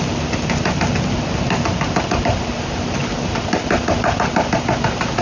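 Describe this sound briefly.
Cloth bag of parting powder tapped and shaken by hand over a sand-casting mould, dusting the pattern.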